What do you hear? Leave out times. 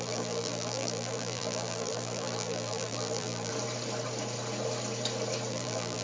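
Top-loading washing machine running, a steady low motor hum under the sound of water moving in the tub.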